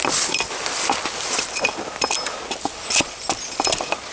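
An axe striking a freshly cut birch sapling in a string of sharp, irregular knocks, a few with a brief ring.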